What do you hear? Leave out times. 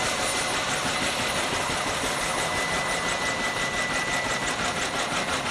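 Kaman K-MAX intermeshing twin-rotor helicopter hover-taxiing.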